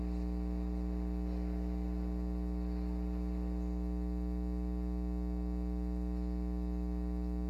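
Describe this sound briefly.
Steady electrical mains hum with its stack of overtones, unchanging throughout, with faint movement sounds beneath it.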